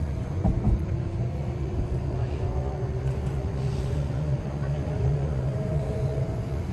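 MTR East Rail Line R-Train, a Hyundai Rotem electric multiple unit, picking up speed: the traction motors whine with a slowly rising pitch over a steady low running rumble. Two short knocks come about half a second in.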